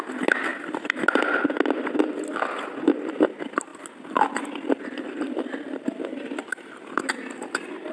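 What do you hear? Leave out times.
A person chewing mouthfuls of soft pineapple-vanilla cream cake: steady mouth sounds with many small clicks and smacks.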